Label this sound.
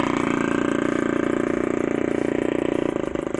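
motorcycle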